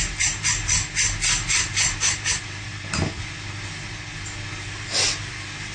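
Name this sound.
knife scraping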